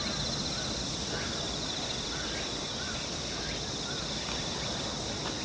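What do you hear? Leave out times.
Steady chorus of crickets and other insects with a fast pulsing trill, over a low rushing noise.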